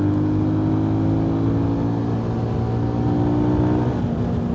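Motorcycle engine running under way, its pitch rising slowly as it pulls, then dropping about four seconds in.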